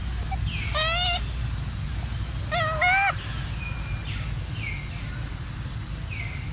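High, wavering cries from a young macaque, each about half a second long, three times in the first few seconds, followed by a few fainter short falling calls. A steady low rumble lies under them.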